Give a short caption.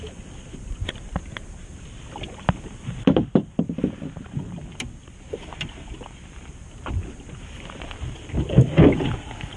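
Handling noises on a small fishing boat as a caught rockfish is unhooked and moved: scattered knocks, clicks and clunks over a faint steady background of wind and water.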